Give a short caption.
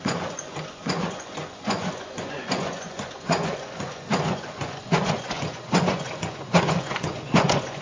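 1932–33 Easy washing machine running, its three stainless-steel plunger cups pumping up and down in soapy water while the agitator turns a notch each stroke. The mechanism gives a steady, rhythmic clatter.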